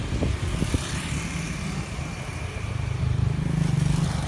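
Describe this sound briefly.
Street traffic, mostly motorbikes passing on the road, their engine hum swelling and fading as each goes by, over a steady low rumble.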